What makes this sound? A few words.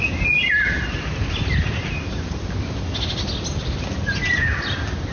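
songbird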